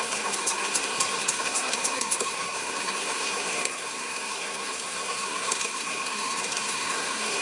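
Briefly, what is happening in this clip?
A Chinese mini lathe running at a steady speed, its motor and headstock gears making a steady hum with a higher whine.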